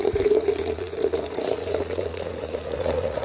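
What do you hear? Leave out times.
Water from a garden hose pouring into a plastic foam cannon bottle that already holds car shampoo, filling it; the pitch of the pour slowly rises as the bottle fills.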